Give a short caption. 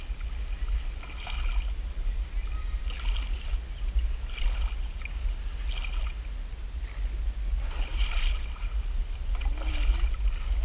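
Someone wading through shallow pond water.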